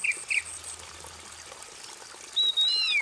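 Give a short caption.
Oriental magpie-robin singing loud, whistled phrases that slide up and down, in about five bouts, over a steady trickle of running water. A faint high buzz comes and goes.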